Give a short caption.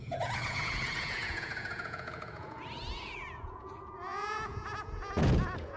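Cat-like yowling: long drawn-out calls that slide down in pitch.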